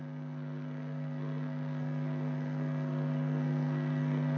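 Steady electrical mains hum picked up in the recording, with many overtones and slowly growing louder.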